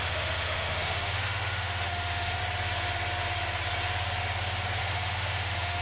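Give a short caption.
Home-built skid steer's Loncin engine starting at once and running steadily, with a steady whine over its note.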